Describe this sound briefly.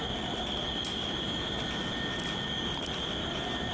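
Train noise: a steady high-pitched whine held throughout over a low rumble, with a few faint clicks.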